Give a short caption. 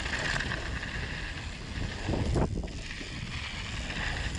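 Mountain bike descending a rocky dirt downhill trail at speed: wind rushing over the microphone and tyres on loose dirt and stones, with frequent short knocks and rattles from the bike over bumps.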